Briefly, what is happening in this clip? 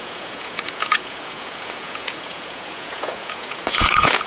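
Camera handling noise: a few faint taps and rustles.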